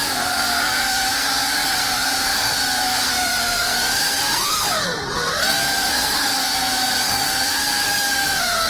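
FPV quadcopter's brushless motors and propellers whining steadily at a high pitch. About four and a half seconds in, the pitch briefly rises, then drops sharply and climbs back.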